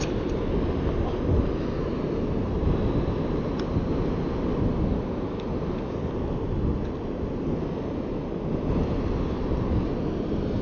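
Steady low rumble of wind buffeting the microphone, with a couple of faint clicks.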